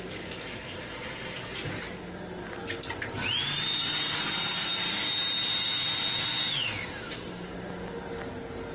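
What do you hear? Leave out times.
Train toilet flushing.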